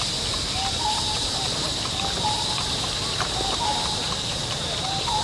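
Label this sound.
bird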